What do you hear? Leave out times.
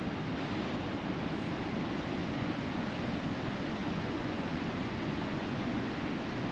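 Niagara Falls: the steady, loud rush of a huge volume of falling water, unbroken throughout.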